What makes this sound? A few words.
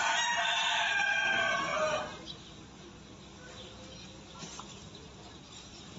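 rooster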